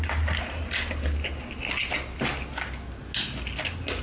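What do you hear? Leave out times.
A person biting and chewing seafood boil food close to the microphone, with many sharp mouth clicks throughout.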